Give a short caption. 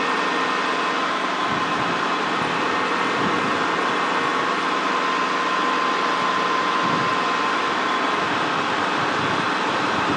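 Helicopter cabin noise in flight: a steady, even drone of engine and rotor, with a thin high whine running through it.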